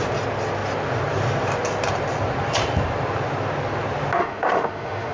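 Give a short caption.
Knife cutting through the head of an American shad on a plastic cutting board, with a few short sharp knocks of the blade and fish against the board.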